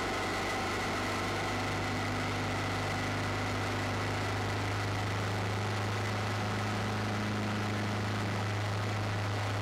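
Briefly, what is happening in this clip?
Motorcycle engine running steadily at cruising speed, with a loud, unbroken wind and road rush over it.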